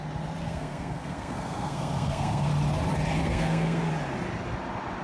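A motor vehicle passing close by: its engine hum and tyre noise build up, are loudest about three seconds in, then drop slightly in pitch and fade away.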